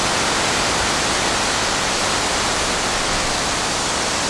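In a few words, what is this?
noise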